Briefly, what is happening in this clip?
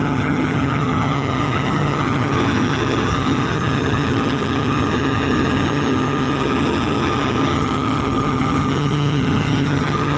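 Heavy diesel engine noise from a hydraulic excavator and a light truck stuck in mud, running steadily with a constant whine.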